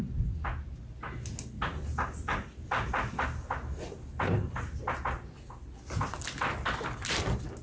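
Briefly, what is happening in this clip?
Chalk writing on a chalkboard.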